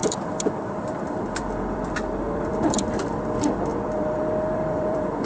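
Cabin noise of a 2005 Audi A4 moving slowly, heard from inside the car: a steady engine and road rumble with a held hum. A handful of short, sharp clicks come at irregular moments, the loudest about two and a half seconds in.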